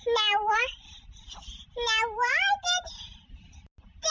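Two high-pitched, drawn-out wordless vocal calls that glide in pitch: a short one near the start and a longer, rising one about two seconds in.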